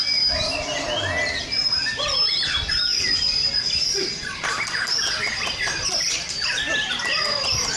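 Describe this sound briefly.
Caged white-rumped shamas (murai batu) singing in competition: a dense chorus of overlapping whistles and chirps.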